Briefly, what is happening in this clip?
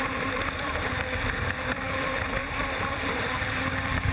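Brushless electric motor of a radio-controlled speedboat running at speed, heard from on board.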